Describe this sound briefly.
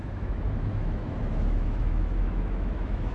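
Road traffic on a busy city boulevard: a steady din of engines and tyres, with a vehicle passing close by.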